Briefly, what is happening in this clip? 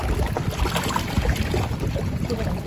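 Gloved hands digging shellfish out of wet mud and rock in shallow seawater: scattered small clicks and wet scraping over a steady low rumble of wind and lapping water.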